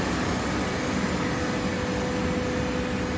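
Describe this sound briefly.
Horizontal hydraulic baler running.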